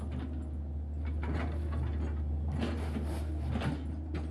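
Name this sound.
excavator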